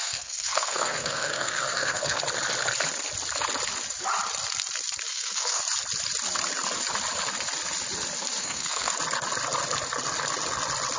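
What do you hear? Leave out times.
Garden hose spray nozzle running steadily: a constant rush of water jetting out and splashing against a miniature horse and the wire fence.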